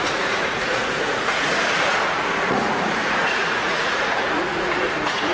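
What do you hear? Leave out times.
Steady ice hockey arena noise during play: a continuous bed of crowd and rink sound with a few faint voices in it.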